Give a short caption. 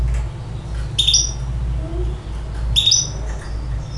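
A young caged hybrid finch calling in short, sharp chirps.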